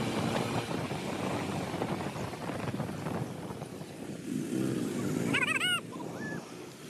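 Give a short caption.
Motorcycle engine running under load on a steep uphill ghat road, with a steady rushing noise.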